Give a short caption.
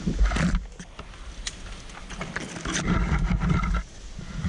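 Conifer branches and brush rustling and scraping against the camera as it is pushed through dense undergrowth, with irregular crackles and a low rumble of handling noise on the microphone.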